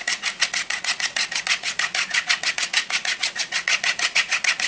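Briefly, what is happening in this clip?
A bar of dark chocolate being grated on a hand grater.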